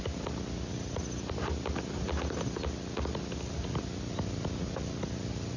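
Footsteps of someone walking on a bare dirt path: faint soft thuds about once a second, with scattered sharp little clicks between them.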